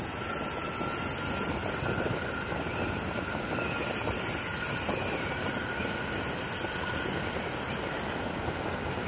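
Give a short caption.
An electric skateboard's urethane-sleeved wheels rolling on asphalt, with wind rushing over the microphone and a faint electric whine from the hub motors.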